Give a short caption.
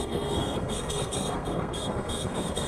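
Riding motorcycle with wind buffeting the microphone over the engine and road noise.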